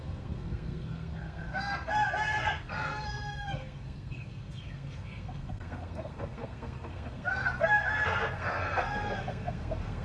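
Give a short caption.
Roosters crowing.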